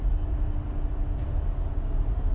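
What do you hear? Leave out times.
Strong wind buffeting the microphone on the open deck of a moving excursion boat, a steady rumble, with a faint, even drone of the boat's engine beneath it.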